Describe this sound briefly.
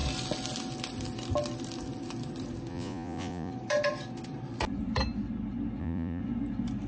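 Frozen fried rice sizzling in a nonstick frying pan while a spatula stirs it and scrapes the pan, with scattered clicks.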